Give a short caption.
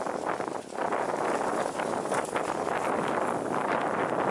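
Wind buffeting the microphone.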